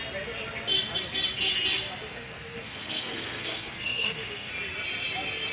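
Busy street sound as a crowd gathers: people's voices over traffic noise, with a cluster of short high-pitched tones, like vehicle horn toots, between about a half and one and a half seconds in.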